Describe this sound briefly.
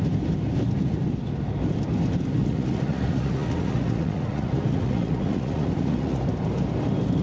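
Steady low road and engine rumble of a vehicle cruising at motorway speed, heard from on board.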